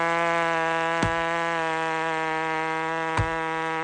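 Two-stroke chainsaw running at full throttle in a cut through a log: a steady, loud buzz that holds its pitch under load. Two short clicks come about a second in and near the end.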